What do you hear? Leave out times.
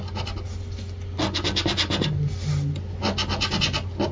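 Scratchcards being scratched: faint, quick rasping strokes across the scratch-off panel, in short bursts with pauses between them, over a low steady hum.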